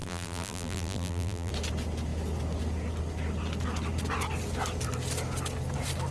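A dog making short cries in the second half, over a steady low rumble.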